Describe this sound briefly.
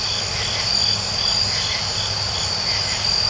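Crickets trilling steadily.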